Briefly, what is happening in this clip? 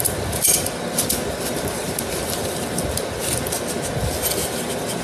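Turbo 400 transmission sprag and clutch parts being handled and fitted by gloved hands: scattered light metal clicks and clinks.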